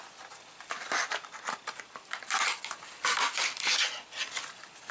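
Cardboard Pocky box being torn open, with paper rustling and a few sharp tearing rips, loudest between about two and a half and four seconds in.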